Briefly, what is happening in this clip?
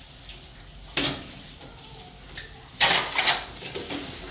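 Dishes being washed by hand at a kitchen sink: ceramic plates and cutlery clinking and clattering in irregular short bursts, with the tap running.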